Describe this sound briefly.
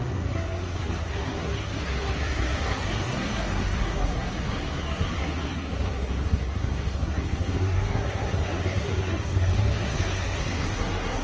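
Passing road traffic rumbling, swelling and fading as vehicles go by.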